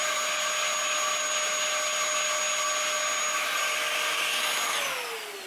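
Vacuum cleaner with a hose and brush nozzle running steadily, a suction hiss with a high whine. About four and a half seconds in its motor winds down, the whine falling in pitch and the noise fading.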